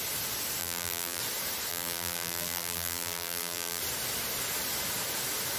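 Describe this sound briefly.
Benang Kelambu waterfall, many streams of water cascading over mossy rock into a shallow pool: a steady, unbroken rush of falling water.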